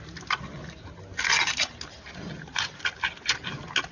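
Giant panda biting and chewing a fresh bamboo shoot: crisp cracks and crunches, with a dense, loud crunch about one and a half seconds in and a quick run of snaps near the end.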